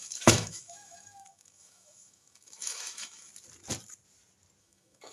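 Plastic-wrapped flag packets rustling as they are handled on a tile floor, with a sharp thump about half a second in and softer crinkling around three seconds in. A brief pitched animal call sounds about a second in.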